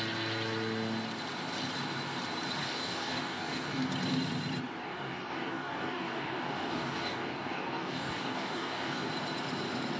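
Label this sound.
power tool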